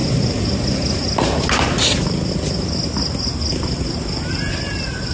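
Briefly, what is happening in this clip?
Tennis balls struck by rackets and bouncing on a hard court.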